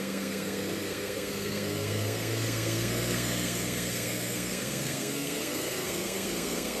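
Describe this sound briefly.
Compound-turbocharged 5.9 Cummins turbo-diesel in a Dodge Ram dually running on a chassis dyno at light load, about 2,200 rpm, under a steady rush of air and roller noise.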